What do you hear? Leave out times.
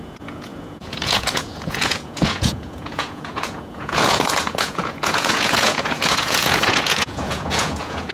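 Protective wrap being peeled off the lid of a new MacBook Pro, with crinkling and tearing in bursts.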